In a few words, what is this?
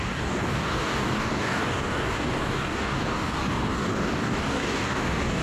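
ocean waves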